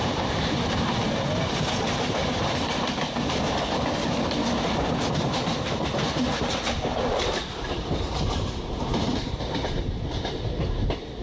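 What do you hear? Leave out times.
Suburban electric multiple-unit local train running close alongside on the next track, heard from an open door of a moving passenger coach: steady loud rumble of wheels on rail with clickety-clack.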